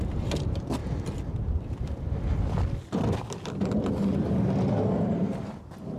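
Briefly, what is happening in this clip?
A van door being worked.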